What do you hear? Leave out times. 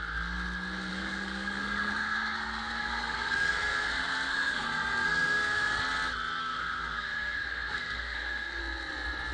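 Sport motorcycle engine heard from an onboard camera at speed, with wind rumble on the microphone. The revs fall as the bike slows into a corner.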